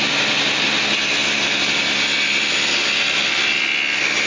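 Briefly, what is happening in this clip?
Woodmaster planer/moulder running steadily together with its dust collector: a continuous machine hum with several steady tones under a broad hiss.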